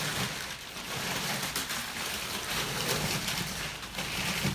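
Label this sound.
packing paper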